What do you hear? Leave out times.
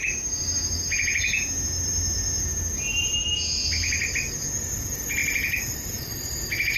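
Forest insects.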